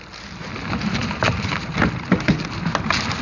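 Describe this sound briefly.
Bicycle riding off-road over a leafy forest path.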